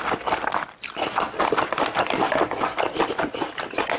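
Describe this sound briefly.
Close-miked chewing and smacking of a mouthful of kimchi-jjim (braised kimchi with pork belly and sausage), a dense run of wet mouth clicks with a few louder swells.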